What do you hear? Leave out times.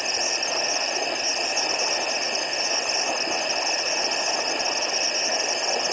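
Steady chorus of night insects over a constant hiss, unchanging throughout, with no hippo calls.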